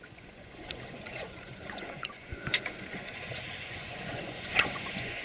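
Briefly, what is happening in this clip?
Muffled sea water sloshing and gurgling around a GoPro Hero 2's sealed underwater housing just below the surface, with scattered sharp knocks and clicks.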